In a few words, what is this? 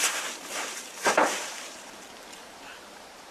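footsteps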